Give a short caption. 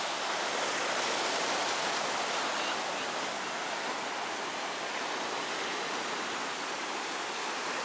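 Sea surf.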